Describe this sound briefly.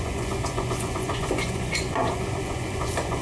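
Plastic vacuum fittings being unscrewed and worked off a Vacuubrand diaphragm pump head by hand: faint, irregular small clicks and scratches of plastic on plastic.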